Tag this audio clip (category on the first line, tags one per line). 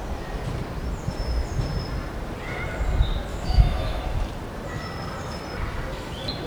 Soundscapes > Nature
Rossinyol
Baloo
Tudo